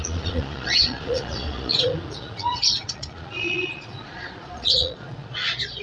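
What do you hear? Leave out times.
Birds chirping in a pigeon loft: many short, high chirps scattered irregularly.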